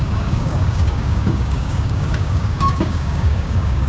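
Steady low rumble of street traffic, with motorbike engines close by.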